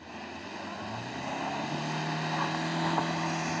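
Maruti Suzuki Vitara Brezza's engine running under load as the SUV pulls through deep mud, a steady drone that grows louder as it comes closer.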